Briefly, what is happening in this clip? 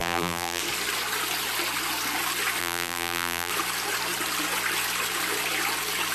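Water from a bell-shaped fountain nozzle splashing steadily onto the surface of a koi tank, with a faint low hum underneath.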